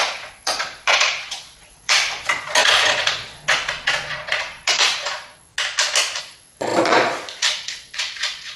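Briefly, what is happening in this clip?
Irregular knocks, clicks and scrapes of a chainsaw's parts and packaging being handled.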